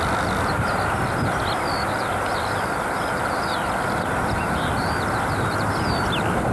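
Small songbirds singing with many quick high chirps, over wind rumbling on the microphone and the faint steady sound of a distant train moving away.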